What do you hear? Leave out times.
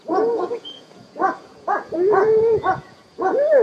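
German shepherd dogs barking over and over in a steady run of short barks.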